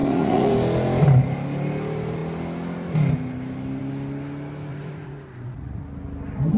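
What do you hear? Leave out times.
Dodge Charger R/T's 5.7-litre HEMI V8 through Flowmaster 40 mufflers with the resonators deleted.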